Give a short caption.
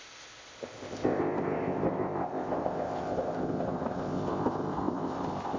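Steady rain hiss.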